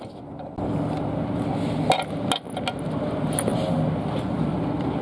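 Diesel railcar engine idling with a steady low hum inside the car. There are a couple of sharp knocks from the camera being handled about two seconds in.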